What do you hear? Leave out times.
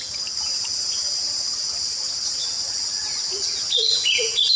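A steady high-pitched drone of crickets or similar insects, with scattered short bird chirps.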